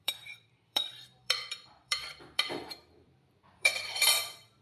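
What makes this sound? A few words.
kitchenware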